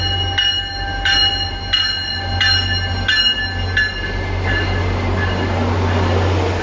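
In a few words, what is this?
train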